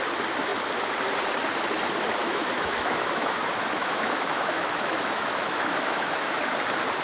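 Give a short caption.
Small mountain-stream waterfall splashing into its pool.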